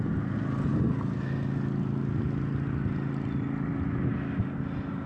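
An airplane flying overhead: a steady engine drone of several held tones, over a haze of wind and traffic noise.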